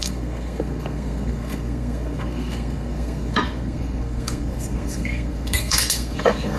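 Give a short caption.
Spatula scraping and knocking against a stainless-steel stand-mixer bowl.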